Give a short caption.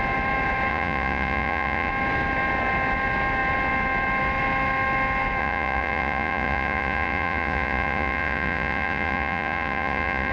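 Electric motor and propeller of a HobbyKing Bixler RC plane whining steadily, heard from a camera on the plane's nose over a constant rush of wind.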